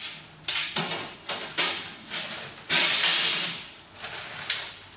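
A plastic bag of accessories (drain tubes and filling funnel) rustling and crinkling in bursts as it is handled and drawn out of a steriliser chamber, with a few sharp knocks and clicks.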